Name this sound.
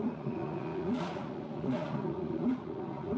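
race car engine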